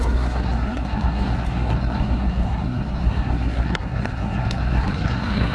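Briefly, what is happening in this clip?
Mitsubishi Canter 3.3 TDI turbodiesel engine idling steadily.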